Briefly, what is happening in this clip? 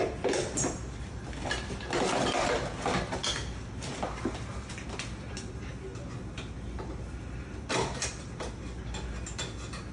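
Screwdriver and metal mortise-lock hardware being worked in a door edge.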